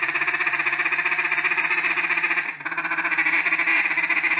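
Duck call blown in a fast, nonstop mallard feed chuckle, a rapid run of tick-like notes with one brief break just under three seconds in. Rushed and unbroken like this, it is the common beginner's mistake: one call made to sound like hundreds of ducks rather than a single hen.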